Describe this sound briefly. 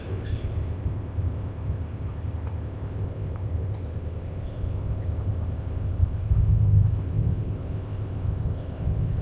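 A steady, high-pitched insect chorus.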